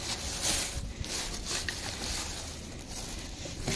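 Cats eating wet cat food: soft, wet chewing and smacking with small clicks.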